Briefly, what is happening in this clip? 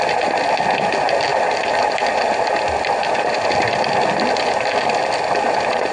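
Underwater ambience picked up by an action camera in its waterproof housing on the seabed: a steady muffled hiss dotted with many faint clicks and crackles.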